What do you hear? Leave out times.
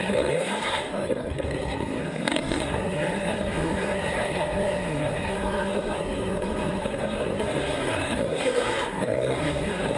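Onboard sound of a 49cc Suzuki minicross mini dirt bike's small single-cylinder engine being ridden off-road, its revs rising and falling over and over as the throttle is opened and closed.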